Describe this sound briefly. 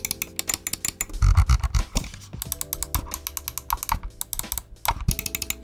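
Logitech G Pro X Superlight wireless gaming mouse being clicked and scrolled: quick runs of sharp button clicks and scroll-wheel ticks in clusters.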